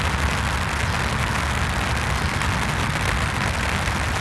Contención Island Day 16 inner south - Walking to the sounds of Contención Island Day 16 Wednesday January 20th
The Poplars High Street Duke’s Moor Town Moor
The stream is full
jackdaws and crows walk the sodden moor
A flock of black-headed gulls
loafs by a large puddle
they lift and drift off as I approach
A mistle thrush flies off
low
then lifts into a tree
Starlings sit
chatter
and preen
in a short break in the rain
There is enough traffic
to make a constant noise
three 10.00 busses
each empty